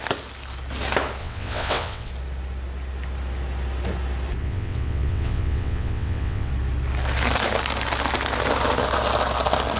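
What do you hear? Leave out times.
Car tyre rolling over plastic packets of crunchy puffed corn snacks and crushing them over a steady low engine hum.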